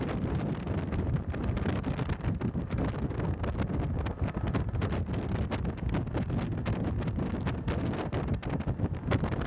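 Heavy wind buffeting on the microphone of a camera mounted on a moving motorcycle, a constant gusty rumble with the bike's engine running underneath.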